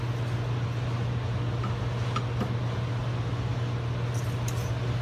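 A few faint metallic clinks and taps as a steel cutting disc is handled and set onto a stack of steel toothed drive wheels, over a steady low hum.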